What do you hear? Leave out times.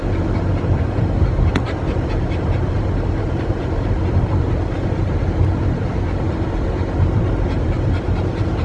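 Steady road and engine rumble inside a moving car's cabin.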